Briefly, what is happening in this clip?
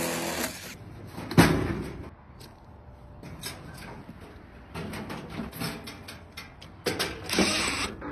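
A cordless drill running in short bursts, boring into the sheet-steel body of a filing cabinet, with knocks and scrapes of metal in between; the pieces are cut one after another.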